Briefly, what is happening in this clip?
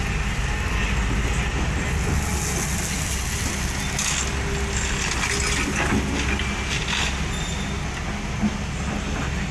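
Hyundai 220LC-9S crawler excavator's diesel engine running with a steady low rumble.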